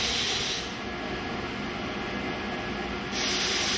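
Two short bursts of loud, high hiss, each about a second long: one at the start and one a little past three seconds. Under them runs a steady background of low hum and hiss.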